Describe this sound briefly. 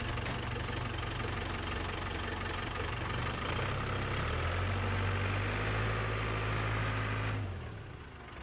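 Ford diesel engine of a 1996 Ford 555D backhoe running, its speed rising and falling.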